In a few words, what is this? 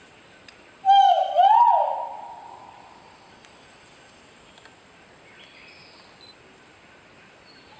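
pheasant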